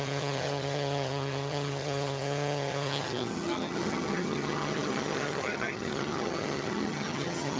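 Portable fire pump engine running hard, feeding water to the hose lines, then dropping to a lower speed about three and a half seconds in as it is throttled back once the timed run has ended.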